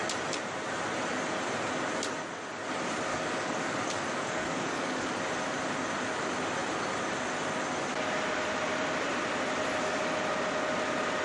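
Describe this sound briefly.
Steady drone of a simplex roving frame and spinning-mill machinery running.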